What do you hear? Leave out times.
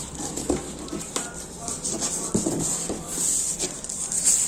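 Rustling and crinkling of packaging as a cardboard box is opened and its paper and foam wrapping handled.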